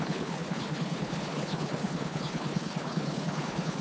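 Steady wind noise on the microphone by open water, with small birds chirping faintly now and then.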